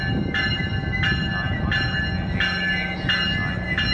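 Passenger diesel locomotive's bell ringing steadily, struck about every 0.7 seconds, as the train rolls slowly into the station, over the steady low rumble of its diesel engine.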